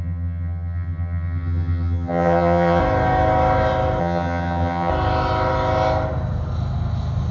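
Diesel freight locomotive's air horn sounding one long chord of about four seconds, starting about two seconds in, over the steady low rumble of the approaching freight train.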